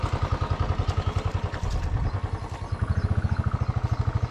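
Royal Enfield Classic 350's single-cylinder engine running at low revs with an even beat of firing pulses. The beat dips slightly for a moment near the middle.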